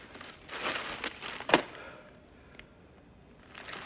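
Bubble wrap crinkling, with one sharp pop about one and a half seconds in and a fainter click a second later.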